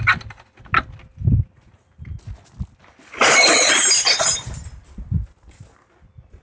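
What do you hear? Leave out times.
Small steel scrap parts clanking: a few separate metal knocks.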